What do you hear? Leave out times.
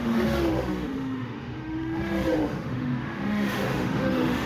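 A field of winged sprint cars' V8 engines racing flat out around a short paved oval. Engine notes rise and fall over and over as car after car passes close by.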